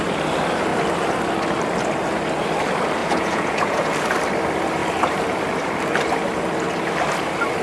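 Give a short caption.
Steady rush of water and wind.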